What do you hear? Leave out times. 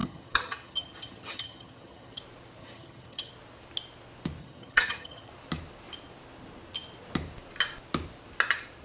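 Chromoly pushrods clinking against one another and against the engine's metal as they are handled and set into the cylinder head, a run of sharp metallic clinks with a bright ring.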